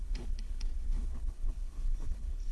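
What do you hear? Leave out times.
Handling noise from hands on the shock-mounted base of a Godox VD-Mic compact shotgun microphone, picked up by the mic itself while its shock absorber is being tested: a loud low rumble with scattered clicks and knocks.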